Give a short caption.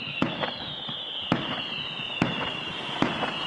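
Daytime fireworks display.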